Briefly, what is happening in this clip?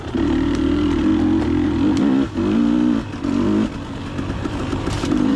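Dual-sport motorcycle engine riding along, its pitch rising and falling as the throttle opens and closes and the gears change.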